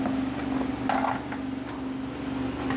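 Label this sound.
plastic toys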